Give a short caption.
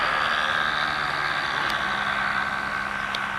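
Engine of a radio-controlled Boomerang trainer model airplane running as it comes in to land. It grows louder as the plane passes close, its pitch falls slightly, and it fades as the plane touches down and rolls along the grass.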